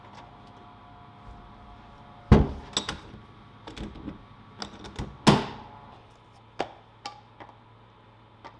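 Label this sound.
blast cabinet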